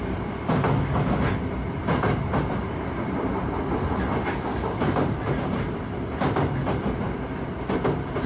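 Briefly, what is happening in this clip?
Osaka Metro 66 series electric train (Toshiba IGBT inverter) running at speed.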